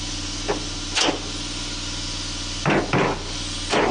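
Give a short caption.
Plasma cutter cutting through the steel floor pan.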